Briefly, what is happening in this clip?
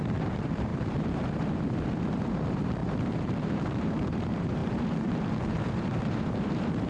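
Wind rushing over the microphone at riding speed, with the 2019 Suzuki GSX-R750's inline-four engine running underneath.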